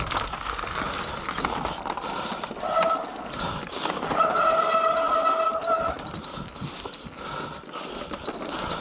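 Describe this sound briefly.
Mountain bike clattering and rattling down a trail, its tyres running over wooden boardwalk slats and roots with a steady low rumble and many quick knocks.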